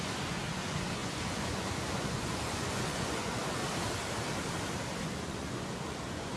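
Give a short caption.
Heavy storm surf breaking on rocks and a harbour jetty, a steady dense wash of sea noise with wind rumbling on the microphone.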